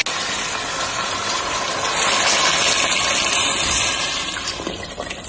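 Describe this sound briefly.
Water poured into a pot of raw chicken and onion pieces, a steady gush of hot water filling the pot.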